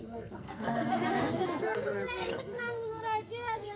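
People talking, with several voices overlapping at times.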